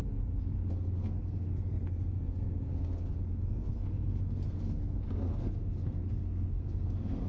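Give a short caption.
Citroën C15 D diesel van's engine running under way, heard from inside the cab, with tyre and road noise from studded tyres on snow and scattered short knocks.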